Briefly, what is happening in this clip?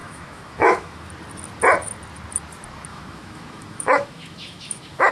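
Dog barking.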